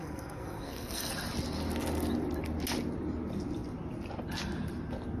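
A person faintly chewing a mouthful of soft cooked egg roll, with two sharp clicks, about two and a half and four and a half seconds in.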